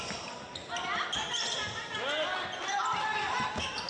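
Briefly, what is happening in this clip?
A basketball being dribbled on a hardwood gym court, mixed with players' and coaches' voices calling out during live play.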